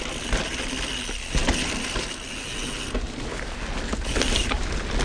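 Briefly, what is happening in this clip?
Mountain bike riding fast down dry, sandy forest singletrack: tyres rolling over loose dirt with wind buffeting the camera microphone, and the bike rattling and clattering over bumps, with several sharper knocks.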